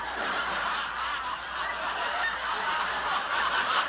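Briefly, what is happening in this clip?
Audience laughing without a break, a dense crowd laughter at a fairly steady level.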